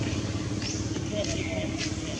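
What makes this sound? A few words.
engine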